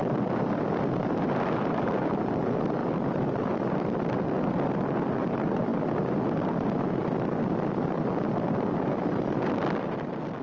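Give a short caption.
Steady wind rush over the microphone of a moving motor scooter.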